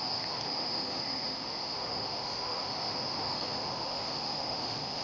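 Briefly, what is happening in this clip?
Steady high-pitched chorus of night insects, one unbroken shrill tone.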